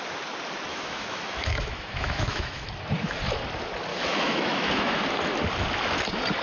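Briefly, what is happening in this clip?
Fast river current rushing around a canoe, with wind on the microphone and a few short knocks.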